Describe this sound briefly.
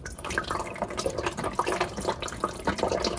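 Engine oil dripping and trickling from a Toyota RAV4's cartridge oil filter housing as the filter canister is spun off by hand, mixed with irregular handling and scraping noises.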